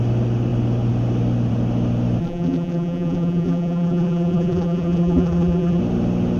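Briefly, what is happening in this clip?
Steady drone of a Cessna 310's twin piston engines and propellers heard inside the cabin in flight: an even, low hum made of several fixed tones that stays unchanged throughout.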